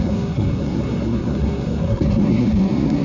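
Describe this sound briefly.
Small engine running steadily at a constant pitch, driving the portable pump that empties the flooded hull of a raised steel fishing boat.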